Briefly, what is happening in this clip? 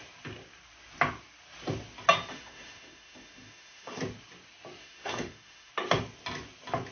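Wooden spoon stirring chopped fresh broad-bean pods in a stainless steel pot, with irregular scraping and knocking strokes against the pan, over a faint sizzle of the beans sautéing in oil.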